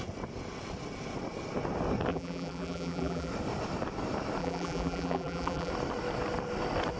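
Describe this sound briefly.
Motorcycle being ridden along a road: the engine runs steadily under a rush of wind on the microphone and road noise.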